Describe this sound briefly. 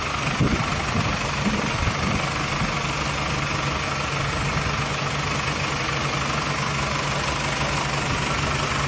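An engine idling steadily, a constant low hum.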